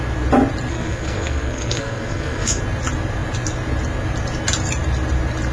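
A metal spoon makes a few faint clicks and taps while sauce is tasted from it, with a short murmur from the taster about half a second in, over a steady low hum.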